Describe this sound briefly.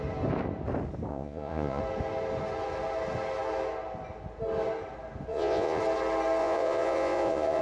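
Norfolk Southern freight locomotive's multi-chime air horn sounding two long blasts for the grade crossing.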